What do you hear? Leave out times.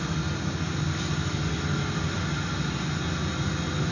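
Ride noise inside a Solaris Trolino 12 trolleybus on the move: a steady low rumble with a couple of short knocks.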